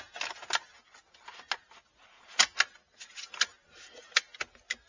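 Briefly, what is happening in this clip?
2012 Audi Q5's plastic battery cover being worked into place over the battery by hand: a string of irregular sharp clicks and knocks.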